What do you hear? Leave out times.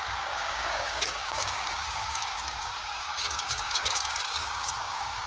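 A steady hiss with light clicks and taps.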